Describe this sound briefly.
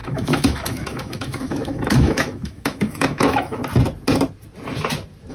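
Spade connectors and wires being pulled off the terminals of 12 V lead-acid UPS battery cells by gloved hands: scattered clicks, knocks and plastic rustling.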